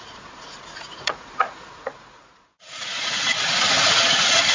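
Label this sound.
router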